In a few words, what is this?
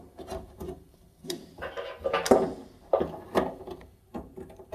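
cable grommet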